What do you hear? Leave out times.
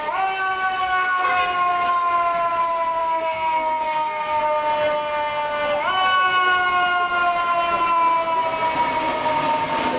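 FDNY fire engine's siren wailing.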